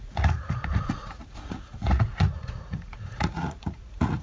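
Plastic outlet extender knocking, clicking and scraping against a wall outlet as its prongs are lined up to plug in, with low handling thumps; the sharpest click comes a little under two and a half seconds in.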